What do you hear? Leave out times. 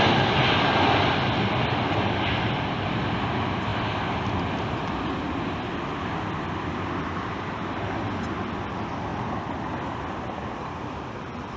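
Airbus A380's four jet engines at takeoff power as the airliner lifts off and climbs out.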